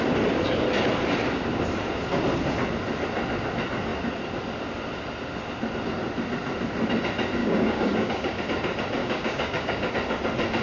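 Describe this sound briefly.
Keikyu N1000 series electric train running at speed through a subway tunnel, heard from inside the passenger car: a steady rumble of wheels on rail with rail-joint clickety-clack, swelling louder a few times.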